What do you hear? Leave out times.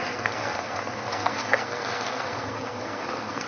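Chunks of grouper deep-frying in hot palm oil: a steady sizzle and bubble, with a few sharper pops.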